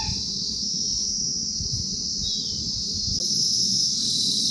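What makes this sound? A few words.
rooster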